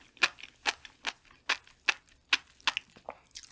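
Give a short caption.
Close-miked chewing of a mouthful of flying fish roe (tobiko).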